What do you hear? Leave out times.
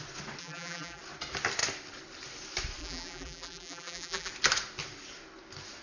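Cardboard packaging being handled: carton flaps rustling and the packed inner box scraping against the outer carton as it is lifted out and set down, with irregular sharp knocks.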